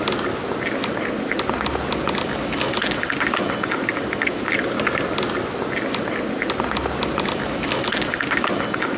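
A cat eating dry kibble: an irregular run of small crunches as it chews, loudest around three seconds in and again near eight seconds.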